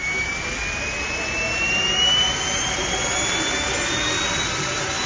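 Powerfun 70 mm, 12-blade electric ducted fan running hard, a rushing blast of air with a high whine that climbs slowly in pitch as the fan speeds up.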